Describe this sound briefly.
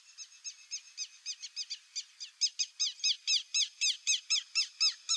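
Buff-necked ibises calling in chorus.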